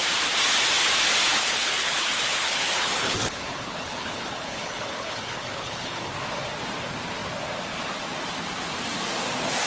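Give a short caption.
Twin jet engines of an F/A-18 on the carrier catapult at full power.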